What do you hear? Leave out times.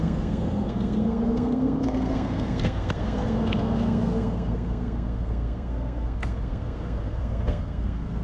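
City street traffic noise with a heavy, steady low rumble of wind on a moving microphone.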